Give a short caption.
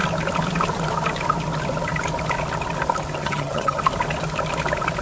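River water trickling and babbling steadily.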